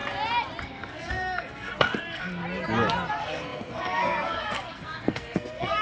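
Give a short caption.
Several high voices of players and spectators calling and shouting from around a youth baseball field, overlapping and indistinct.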